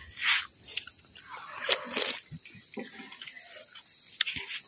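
Crickets chirping steadily, with a few short rushing or splashing sounds about half a second in and around two seconds, and some light clicks of serving ware.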